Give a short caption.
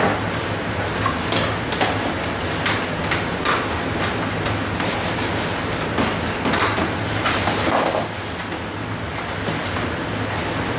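Cardboard motherboard retail box being handled and opened: scattered light knocks, taps and rustles of the box, its flap and inner packaging.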